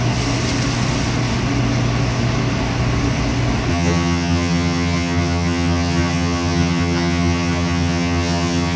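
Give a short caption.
Steady low mechanical hum of commercial kitchen equipment, with a few scattered clicks and knocks of kitchen work.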